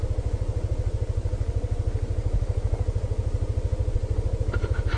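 Yamaha Aerox 155 scooter's single-cylinder engine running steadily at low speed, a low, even pulsing.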